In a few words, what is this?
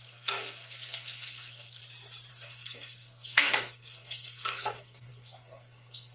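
pouring water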